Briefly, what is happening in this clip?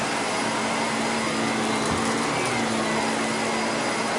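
Vacuum cleaner running steadily in use, a constant motor hum over a dense airflow rush.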